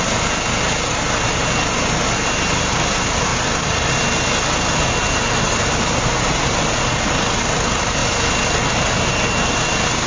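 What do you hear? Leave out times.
Eurocopter EC135-type helicopter running on the ground at idle: a steady turbine whine over constant rotor and engine noise.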